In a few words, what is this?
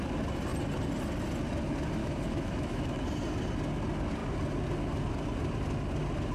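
diesel locomotive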